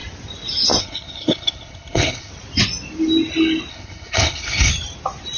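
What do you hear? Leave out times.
Steel spoon clicking and scraping against a non-stick tawa as semolina dosa batter is poured and spread, a handful of sharp clicks spread through.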